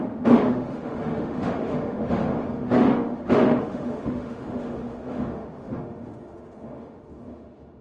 Most / Bridge 3 rec. Rafał Kołacki